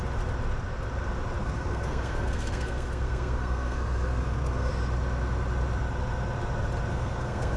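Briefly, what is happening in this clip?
Volvo semi truck on the move, heard from the cab: a steady low engine and road rumble.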